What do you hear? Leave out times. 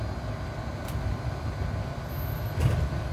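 Mercedes-Benz Citaro C2 G articulated bus under way, heard from inside: a steady low rumble of engine and road noise.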